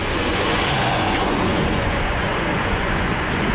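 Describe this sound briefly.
City traffic heard from a bicycle riding downtown: a steady rushing noise with the low rumble of passing buses and cars.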